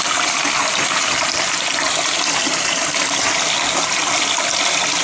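Bathroom tap running steadily into a sink, with water splashing as hands work in a bowl of soapy water and rinse a wet dog under the stream.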